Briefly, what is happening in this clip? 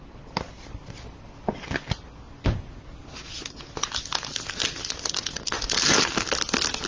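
A few light clicks.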